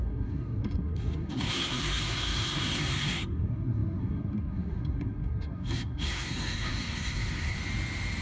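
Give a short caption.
Cordless drill-driver backing the screws out of a wooden shipping crate's lid.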